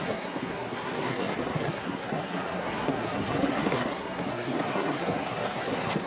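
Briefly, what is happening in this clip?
Gusty wind on the microphone: a loud, steady rushing with rising and falling swells.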